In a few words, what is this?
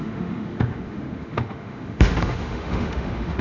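fireworks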